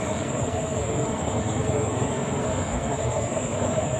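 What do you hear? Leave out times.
Diesel locomotive of a standing train idling steadily: a low rumble with a constant hum. A thin, steady, high-pitched whine sits above it.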